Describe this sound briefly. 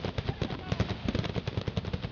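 Fireworks grand finale: a rapid, nearly unbroken barrage of shell bursts and bangs, packed so close together that they run into one another like machine-gun fire.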